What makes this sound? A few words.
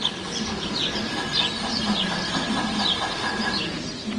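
bird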